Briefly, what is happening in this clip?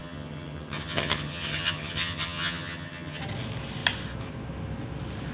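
A strip of paper being folded and creased by hand on a tabletop: soft rustling and scraping of the paper.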